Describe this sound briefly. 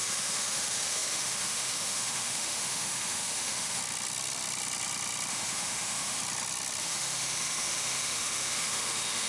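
New Holland (Fiat) 480 Special tractor's three-cylinder diesel engine running steadily while the tractor drives and works.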